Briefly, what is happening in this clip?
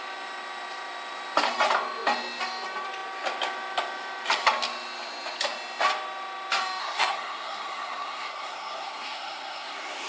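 Puffed rice cake machine running: a steady hum with a few steady high tones, broken by two long runs of sharp clacks and knocks from the mould mechanism.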